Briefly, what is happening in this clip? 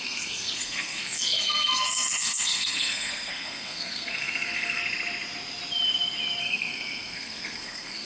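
Many birds chirping, trilling and calling in overlapping flurries over a steady high insect-like drone, a jungle ambience.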